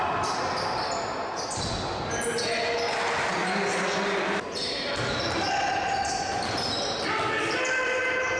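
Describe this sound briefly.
Basketball game sound on a hardwood court: the ball bouncing as it is dribbled, with voices calling out throughout.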